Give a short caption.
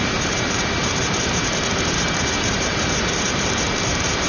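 Steady static hiss and low hum from a blank stretch of VHS tape playing back, with a faint steady high-pitched tone through it.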